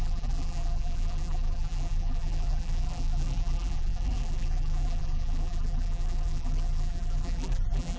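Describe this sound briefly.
2002 Hyundai Galloper II SUV being driven, with its engine and road noise heard from inside the cabin as a steady low rumble and a constant mid-pitched drone.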